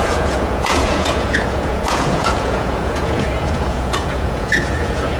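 Badminton rackets striking the shuttlecock in a doubles rally: a string of sharp, short hits, the two loudest about one and two seconds in, with lighter hits after them.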